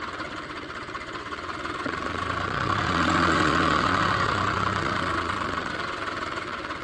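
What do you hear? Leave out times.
Swaraj 834 XM tractor's three-cylinder diesel engine running under load as the driver tries to drive the bogged tractor and trailer out of deep sand, the rear wheel spinning.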